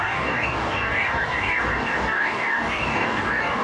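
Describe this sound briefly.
Steady noise of heavy freeway traffic, trucks and cars passing.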